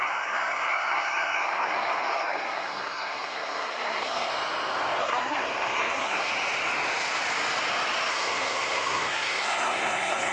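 Airbus A320 jet airliner on final approach with its landing gear down, its engines at approach power giving a steady rushing jet noise with a high whine in it, filling out a little as the aircraft comes closer.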